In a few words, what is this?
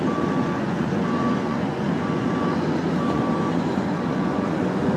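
backup alarm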